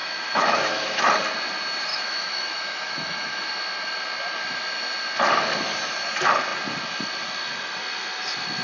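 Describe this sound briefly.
Steam locomotive 493, a narrow-gauge 2-8-2, standing with steam venting from the top of its boiler.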